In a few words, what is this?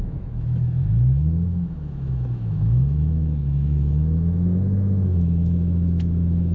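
car engine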